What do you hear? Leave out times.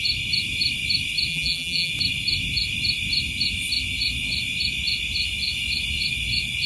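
Night insect chorus.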